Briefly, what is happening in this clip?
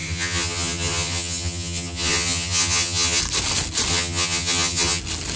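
A plastic food-prep glove crinkling and a metal spoon scraping through thick ricotta filling in a plastic mixing bowl as a jumbo pasta shell is stuffed, in short uneven scrapes.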